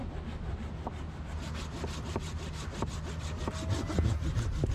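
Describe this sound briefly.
Hand saw cutting into a dry wooden pole in quick, evenly repeated back-and-forth strokes.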